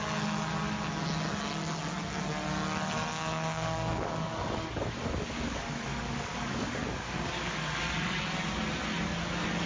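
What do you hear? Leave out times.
Several hobby stock race cars running laps on an oval track, their engines droning steadily, with pitch rising and falling as cars pass.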